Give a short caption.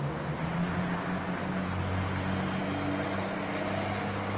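GO Transit diesel commuter trains running, giving a steady low engine drone with a faint rail-yard hiss over it.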